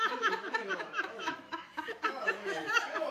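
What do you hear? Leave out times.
A woman laughing continuously in quick, high-pitched bursts as a small dog licks her face.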